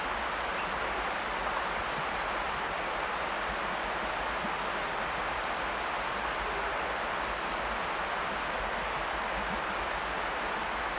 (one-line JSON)
{"title": "Кызылский, Республика Тыва, Россия - Eerbek valley.", "date": "2012-08-01 11:20:00", "description": "River, cicadas, birds.\nTech.: Senn. MKH-416, Marantz PMD-661.", "latitude": "51.77", "longitude": "94.15", "altitude": "810", "timezone": "Asia/Krasnoyarsk"}